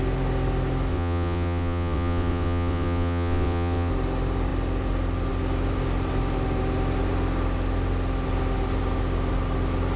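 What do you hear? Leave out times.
Diamond DA40 light aircraft's piston engine running steadily at low power in the cabin after landing.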